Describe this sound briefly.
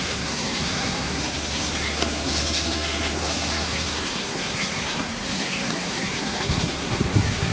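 Outdoor farmyard ambience with small birds chirping on and off.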